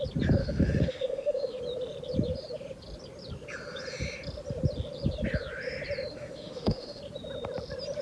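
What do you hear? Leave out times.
Black grouse displaying at a lek.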